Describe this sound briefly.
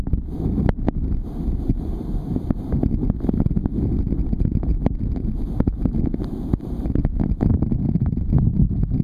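Waterfall roaring close up, a loud steady low rush, with spray hitting the microphone in frequent sharp taps.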